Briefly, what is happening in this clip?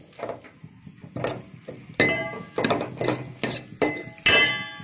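Steel spoon clinking and scraping against a stainless steel pot while stirring okra, onion and tomato as they sauté, in irregular strokes that ring briefly.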